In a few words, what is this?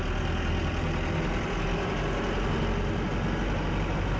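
bus engine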